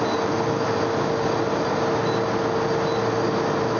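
Twin-bowl ice slush machine running just after being switched on: a steady mechanical whirr with one constant mid-pitched hum from its auger motor and refrigeration compressor.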